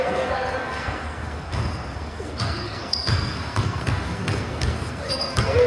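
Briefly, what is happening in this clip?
Basketball game in a gymnasium: a ball bouncing on a hardwood floor, sneakers squeaking, and players calling out, all echoing in the large hall.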